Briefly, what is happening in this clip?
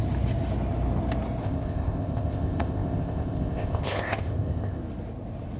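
Pickup truck engine and drivetrain heard from inside the cab while driving, a steady low rumble.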